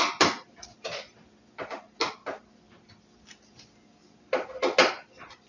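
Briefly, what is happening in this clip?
Sheet-metal back panel of an electric stove being screwed back on with a hand screwdriver: groups of short metallic clicks, knocks and rattles.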